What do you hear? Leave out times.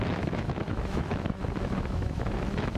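Blade 350 QX2 quadcopter's brushless motors and propellers running steadily with a constant hum, heard from the onboard GoPro, with wind rushing over the camera's microphone.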